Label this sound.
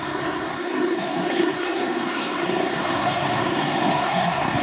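baler motor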